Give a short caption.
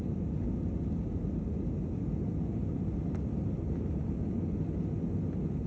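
Jet airliner cabin noise during the climb after takeoff: a steady, loud rumble of the engines and rushing air heard from a window seat over the wing.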